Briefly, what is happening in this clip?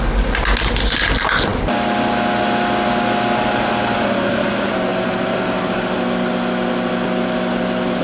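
Irregular small plastic clicks and taps from handling perfboard and snapping small plastic connectors into place.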